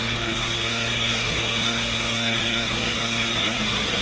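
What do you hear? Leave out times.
Gyrocopter engine and propeller running at steady full take-off power, a loud even drone with wind rush over the microphone, through the take-off roll and climb-out.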